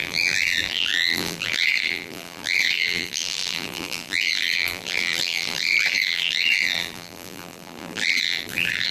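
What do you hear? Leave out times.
A flock of budgerigars chattering and warbling continuously in rapid, overlapping chirps.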